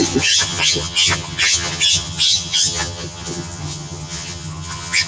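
Baby macaque screaming in a quick run of short, shrill squeals, about two or three a second, while its mother holds it down. The cries stop about two and a half seconds in, and one more comes near the end.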